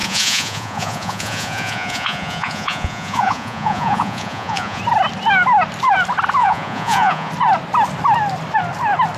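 Young heritage turkeys calling: a long run of short, falling chirps, about four a second, starting about three and a half seconds in. Two sharp clicks come just before.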